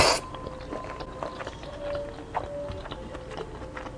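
A short, loud slurp as a strand of fettuccine Alfredo is sucked into the mouth, then faint chewing with soft mouth clicks.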